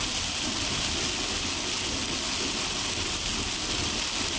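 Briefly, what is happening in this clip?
Heavy rain on a car driving in a downpour: a steady, even hiss of rain, with the car's tyre and engine noise underneath.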